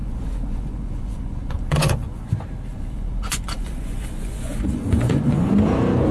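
In-cabin sound of a 2017 Ford F-250 Super Duty with the 6.7-litre Power Stroke V8 turbodiesel, driving through a tight turn. A steady low hum is broken by a few sharp clicks, and a tone rises and falls near the end.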